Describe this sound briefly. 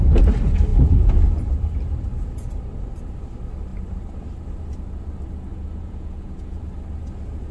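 Car driving, heard from inside the cabin.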